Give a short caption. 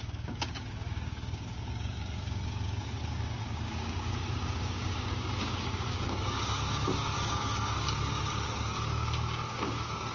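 Small diesel dump truck's engine running steadily while its hydraulic hoist tips the loaded bed.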